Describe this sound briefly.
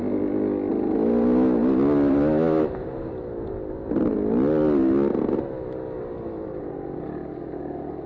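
Dirt bike engine on a trail ride, its pitch rising and falling as the throttle is opened and eased off over and over.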